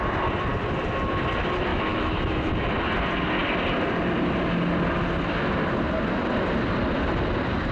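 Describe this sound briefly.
Airbus A380 jet engines running loudly and steadily, with a whine running through the noise.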